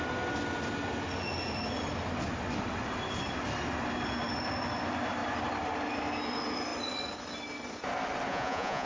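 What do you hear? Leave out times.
Electric train running through the station, with a steady rail rumble and several high steady tones.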